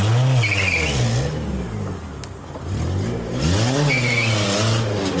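A VW Jetta Mk2 sedan's engine revs hard twice as the car pulls away, rising then falling each time, with a short high squeal at each rev peak.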